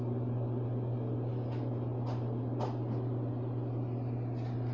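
Steady low mechanical hum, with a few faint light clicks partway through.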